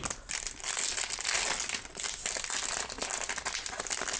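Foil trading-card pack wrapper crinkling in the hands, in quick irregular flurries that grow louder about a second in.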